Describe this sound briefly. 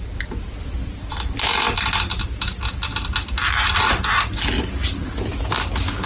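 Utility knife cutting through the PVC outer wrap and the visco-elastic Stopaq coating on a steel pipe: faint, irregular scratching and clicking.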